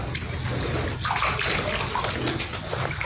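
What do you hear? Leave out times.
Water in a stone stepwell splashing and sloshing as a hand scoops and stirs it.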